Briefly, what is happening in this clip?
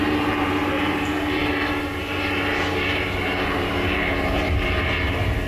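Rotax 277 single-cylinder two-stroke engine and propeller of an Earthstar Laughing Gull ultralight in flight overhead.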